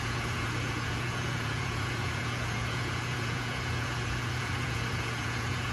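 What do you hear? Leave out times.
Steady low hum and hiss of running aquarium equipment.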